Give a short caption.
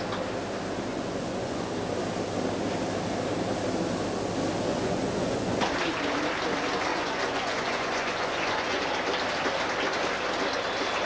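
Steady, even background noise of a large indoor arena with a spectator crowd, under old videotape hiss.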